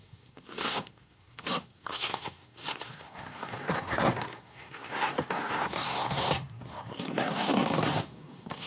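Plastic wrap and cardboard packaging being torn and pulled off a door frame, in irregular bursts of ripping, crinkling and rustling.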